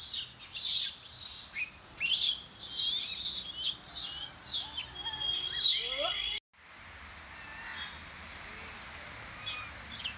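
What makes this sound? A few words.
bird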